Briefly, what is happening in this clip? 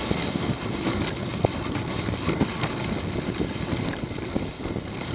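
Dog sled running steadily along a snow trail: a continuous rushing noise of the sled moving over the snow, with wind on the microphone and a few sharp knocks.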